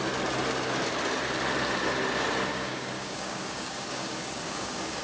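Daikin chiller's eight-cylinder reciprocating compressor running with a steady mechanical hum. A faint high whine shows for about a second in the first half.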